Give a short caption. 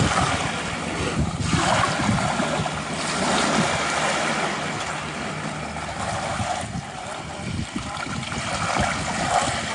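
Small waves washing onto a beach, a steady hiss.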